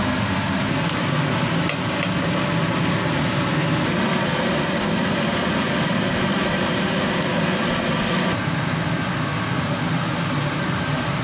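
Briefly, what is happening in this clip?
Steady mechanical running noise, with faint background voices and a few sharp clinks.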